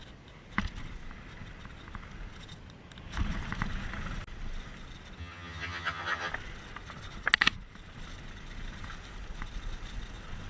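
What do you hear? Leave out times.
Mountain bike descending a rough dirt trail, heard from a camera mounted on the bike or rider: steady tyre and trail noise with the bike rattling and sharp knocks as it hits bumps.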